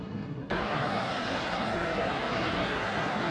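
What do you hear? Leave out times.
Engine of a tracked military engineering vehicle running as it drives over dirt.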